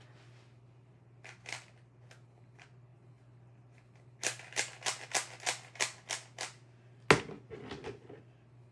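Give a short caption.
Plastic puzzle cubes being turned by hand.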